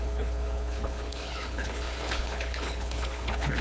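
Room noise of people sitting down: faint shuffles, small knocks and chair creaks over a steady electrical hum.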